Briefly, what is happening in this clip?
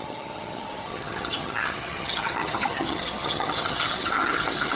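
A fizzy drink being poured into a glass.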